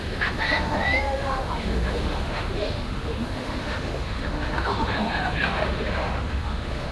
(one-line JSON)
{"title": "西雅里, Hsinchu City - A lot of old people in the park", "date": "2017-10-06 15:59:00", "description": "old people playing chess, A lot of old people in the park, fighter, traffic sound, birds sound, Binaural recordings, Sony PCM D100+ Soundman OKM II", "latitude": "24.80", "longitude": "120.95", "altitude": "19", "timezone": "Asia/Taipei"}